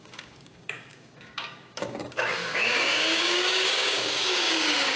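Electric hand mixer switched on about two seconds in, then running loud and steady as its beaters whip heavy cream and powdered sugar in a stainless steel bowl; its whine rises and then slowly falls. A couple of light knocks come before it starts.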